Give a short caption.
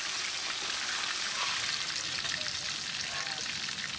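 Fish pieces deep-frying in soybean oil in a wok, a steady sizzle.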